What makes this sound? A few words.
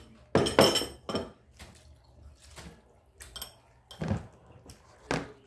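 cutlery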